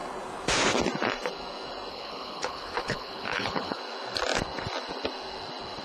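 Handling noise on a camcorder: irregular sharp clicks and knocks, a cluster about half a second in and more between about two and a half and four and a half seconds in, over a steady hiss.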